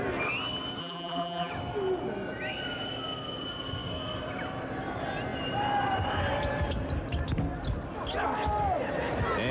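Arena sound of a basketball game in play: the ball bouncing on the hardwood against steady crowd noise. Three drawn-out high steady tones sound in the first half and again about six seconds in.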